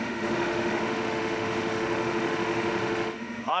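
Steady mechanical hum with several held tones, cutting off abruptly a little over three seconds in.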